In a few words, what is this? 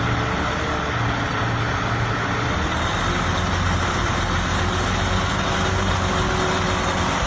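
fire engine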